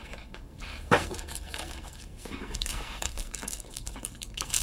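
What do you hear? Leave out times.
Foil wrappers of baseball card packs being torn open and crinkled, with rustling and clicks as a cardboard hobby box is opened and packs and cards are handled.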